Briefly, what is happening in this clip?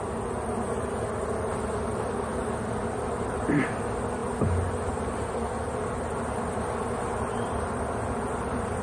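Honeybees buzzing in a steady hum around an opened hive as its frames are worked.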